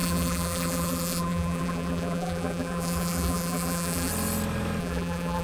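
Boat's outboard motor idling with a steady, even low hum.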